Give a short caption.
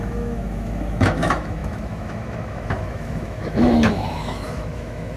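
Caterpillar E120B hydraulic excavator's diesel engine running steadily as it works.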